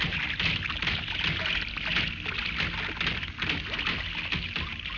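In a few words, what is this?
fountain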